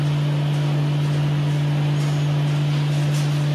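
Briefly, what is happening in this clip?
A steady low hum that holds one pitch and never changes, with a few faint, light clicks over it.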